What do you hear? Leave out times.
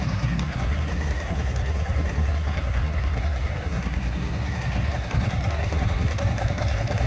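A 2006 Ducati 749's 90-degree L-twin engine idling steadily, swelling slightly in level a couple of times.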